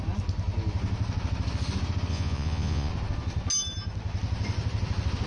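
A motorcycle engine idling with a steady, even pulse of about nine beats a second. A single short metallic clink rings out about three and a half seconds in.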